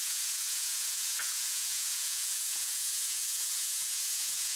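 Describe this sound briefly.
Minced chicken with onion and chili sizzling steadily in a frying pan while a wooden spatula stirs it.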